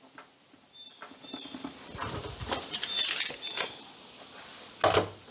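Scratching and rustling of a board being measured and pencil-marked, with small clicks, then a single sharp knock about four and a half seconds in.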